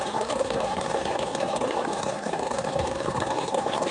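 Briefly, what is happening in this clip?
Tap water pouring from a wall faucet into a plastic basin of shredded potato as the strips are rinsed.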